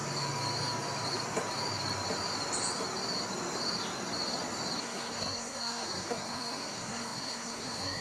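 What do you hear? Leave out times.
Crickets chirping steadily in a rapid, regular pulse, with a thin high steady tone beneath.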